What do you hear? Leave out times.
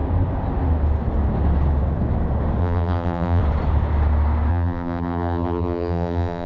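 City street traffic heard from a moving bicycle: a steady mix of car, truck and bus engines and tyre noise, with a heavy low rumble throughout.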